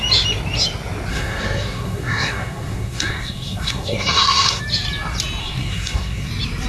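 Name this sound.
goat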